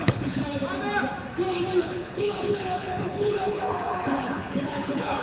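Men's voices calling and shouting on a football pitch during play, with one sharp thud of a football being kicked about half a second in.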